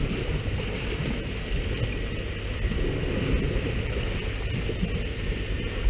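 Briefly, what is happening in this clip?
Steady noise of a pole-and-line fishing boat at sea: the boat's engine running, water spray from the hull sprinklers hissing onto the sea, and wind on the microphone.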